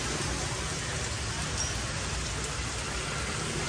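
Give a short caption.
Steady street traffic noise from motorbikes and cars passing on a wet road.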